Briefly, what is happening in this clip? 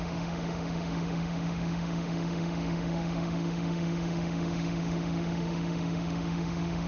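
Heavy machinery running steadily with a constant hum, holding one pitch with no revving or change in speed.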